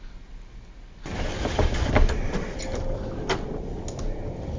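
Creaking and crunching from a sled ride over snow, played back from a video clip; it starts about a second in, with a few sharp clicks.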